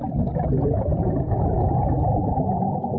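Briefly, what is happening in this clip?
Underwater sound of a diver breathing through a hose-fed regulator from a BLU3 Nomad surface compressor: rushing breaths and gurgling exhaled bubbles. The sound changes abruptly several times.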